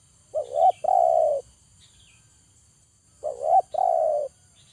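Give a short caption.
Spotted dove (tekukur) cooing.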